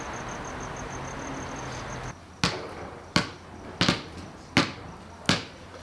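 A basketball being dribbled on a concrete driveway: six sharp, evenly spaced bounces, about one every 0.7 seconds, starting a little over two seconds in after a steady hiss.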